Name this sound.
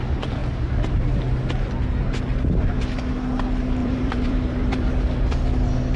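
footsteps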